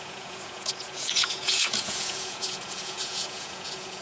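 Hand brushing over a sheet of paper and picking up a plastic marker pen: a few short, faint rustles and scrapes, clustered about one to two seconds in.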